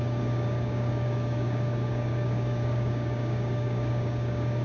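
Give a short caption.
GE gas dryer running with a steady motor and blower hum.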